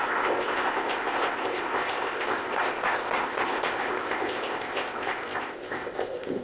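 Audience applauding, with a few sharper individual claps in the middle, dying away about five and a half seconds in.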